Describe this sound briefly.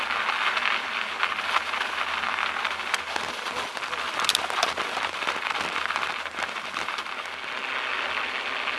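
Steady rushing noise of a bicycle ride along a snow-covered road: wind over the action camera's microphone mixed with tyres rolling on packed snow. It is rougher.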